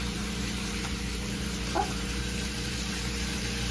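Bacon strips sizzling steadily in a nonstick frying pan, with a steady low hum underneath.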